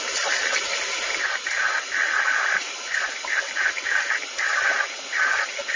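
Bathroom sink tap running, with rhythmic splashing about two to three times a second as water is scooped onto the face to rinse off foaming cleanser.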